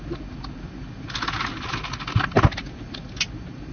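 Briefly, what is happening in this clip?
Hands handling wires, connectors and a plastic tool housing on a workbench: faint rustling in two stretches, with scattered light clicks and taps of plastic and metal.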